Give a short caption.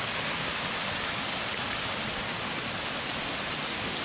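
Rushing water of a small hillside stream cascading down a rocky gully in little waterfalls.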